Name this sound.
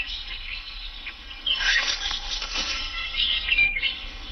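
birds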